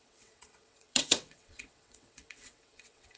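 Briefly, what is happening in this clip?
Scattered light clicks and knocks of a metal helping-hands stand with a magnifying glass being adjusted and moved, and a circuit board being slid under it.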